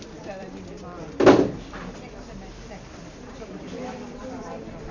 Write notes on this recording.
recorded with binaural microphones